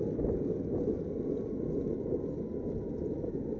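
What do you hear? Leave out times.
Volvo L110F wheel loader's diesel engine running as the machine drives, heard from inside the cab.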